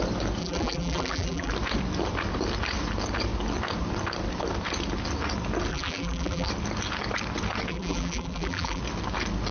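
A person chewing a mouthful of sushi roll close to the microphone, with many small irregular clicks, several a second.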